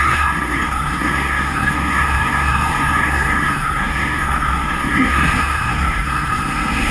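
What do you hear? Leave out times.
Modified 2006 Ski-Doo Tundra snowmobile engine running under load through deep powder, its pitch rising and falling with the throttle.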